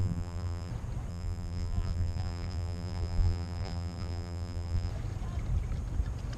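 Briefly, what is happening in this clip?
Outdoor seaside ambience: a steady low rumble of wind on the microphone over sea water washing against rocks, with faint voices and a few light clicks.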